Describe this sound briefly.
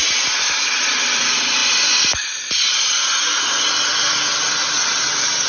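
CNC plasma cutting torch cutting carbon steel plate: a steady, high hiss of the plasma arc and its air jet.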